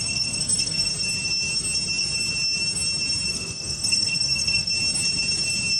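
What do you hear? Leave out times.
A steady, high-pitched drone of cicadas over a low rumbling hiss.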